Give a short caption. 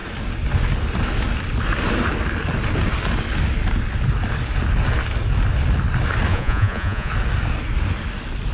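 Wind buffeting the GoPro's microphone with a heavy low rumble as a mountain bike rolls over a dry dirt trail, tyres crunching on grit and small stones.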